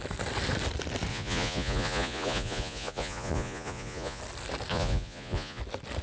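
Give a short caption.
Plastic packaging crinkling and rustling while a boxed vinyl figure is worked out of its wrapping, with frequent sharp crackles and a few knocks against the box.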